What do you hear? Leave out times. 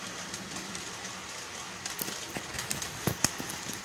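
Passenger train cars rolling past, faint.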